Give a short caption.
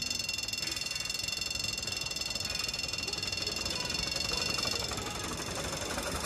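Little Puffer steam train running.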